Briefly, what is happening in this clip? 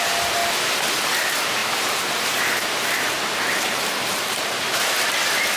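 Boiled potatoes being mashed and kneaded by hand with chopped onion, chilli and ground spices, soft squishing under a steady, even hiss.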